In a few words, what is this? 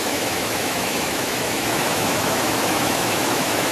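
waterfall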